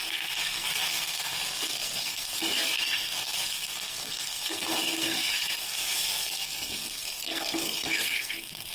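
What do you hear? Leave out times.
Small aubergine pieces sizzling in hot oil in a frying pan, with a metal spoon scraping and clinking against the pan as they are lifted out.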